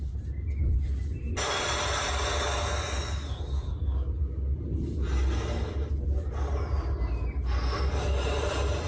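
A man breathing hard from the effort of lifting a weight plate: three long, forceful exhalations, the first and loudest starting suddenly about one and a half seconds in and fading away.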